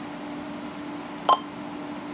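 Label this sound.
radio transceiver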